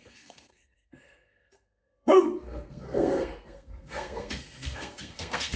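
A Rottweiler barking repeatedly while playing, starting suddenly about two seconds in after a moment of near silence.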